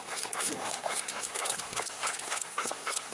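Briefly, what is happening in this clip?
Two golden retrievers panting as they walk, with a steady patter of quick clicks that fits their claws on the asphalt.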